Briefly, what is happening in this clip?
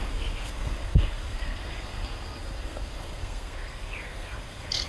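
Small birds chirping and twittering in short rising and falling calls over a steady low outdoor rumble.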